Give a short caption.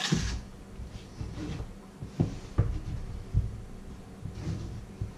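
Table knife spreading butter on slices of bread on a wooden cutting board: irregular scraping and dull knocks of knife and bread against the board.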